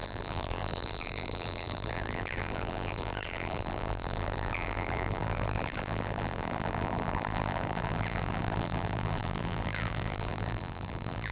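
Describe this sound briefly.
Outdoor background of small birds singing.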